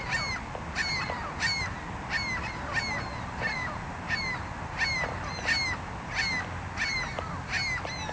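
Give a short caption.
A flock of gulls calling without a break.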